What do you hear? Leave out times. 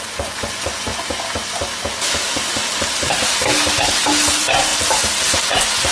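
Finely chopped onion sizzling in butter in a nonstick frying pan.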